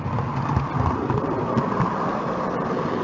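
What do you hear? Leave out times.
Model railway train carrying the camera running along the track, its wheels clattering over the rails.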